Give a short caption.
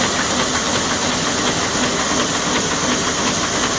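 Buhrs BB700 envelope inserting machine running on test: a steady mechanical clatter of rapid fine ticks under a constant hiss.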